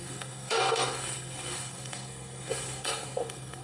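Flat tava pan set down on a gas stove's metal burner grate: two sharp clanks about a second in, then a few lighter knocks.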